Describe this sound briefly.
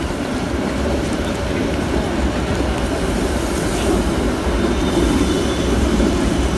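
City street noise: a steady low rumble of traffic that grows slowly louder.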